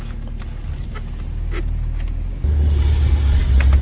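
Volkswagen Phaeton heard from inside the cabin as it moves off: a low steady rumble that jumps louder about two-thirds of the way through as the car pulls away.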